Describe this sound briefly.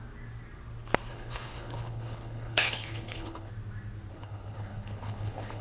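Small knocks and clicks from a toddler handling plastic and plush toys on a tiled floor.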